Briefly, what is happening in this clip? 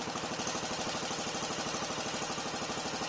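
1961 Cub Cadet Original garden tractor's single-cylinder Kohler engine idling steadily, still warming up after a cold start.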